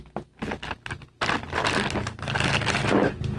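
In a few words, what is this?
plastic bag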